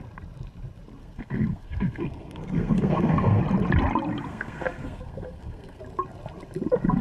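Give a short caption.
A scuba diver's exhaled breath bubbling out of the regulator, heard underwater.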